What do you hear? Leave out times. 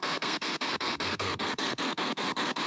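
P-SB7 spirit box sweeping through radio stations.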